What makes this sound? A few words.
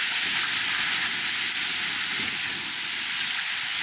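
water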